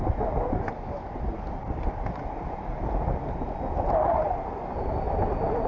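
Strong wind on the microphone: a steady, low rumbling noise.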